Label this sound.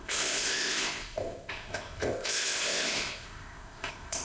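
power drill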